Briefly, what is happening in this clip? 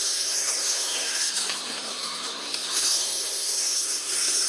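Table saw running and ripping wooden boards along the fence: a steady machine hum with the blade's rasping hiss through the wood on top.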